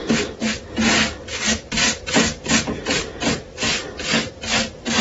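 Flat bristle paintbrush stroking sealer back and forth over a diamond-painted surface of tiny faceted drills. Faint, even brushing, about three strokes a second.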